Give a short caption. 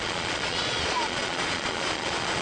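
Steady hiss of outdoor camcorder sound.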